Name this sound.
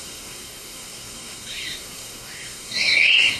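flying-fox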